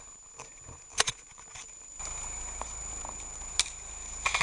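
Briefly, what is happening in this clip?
Rustling and handling noise on a body-worn camera's microphone as the wearer pushes fast through forest undergrowth.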